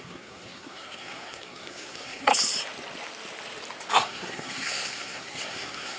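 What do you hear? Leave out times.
Sea water lapping and splashing against a breakwater's concrete tetrapods.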